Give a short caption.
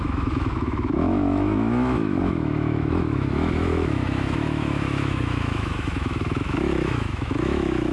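Dirt bike engine being ridden hard off-road, revving up and falling back again and again as the throttle opens and closes.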